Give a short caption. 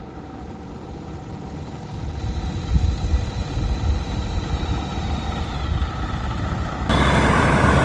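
Aeroprakt A22 ultralight's engine running with its new 70-inch three-blade propeller turning, close by and steady.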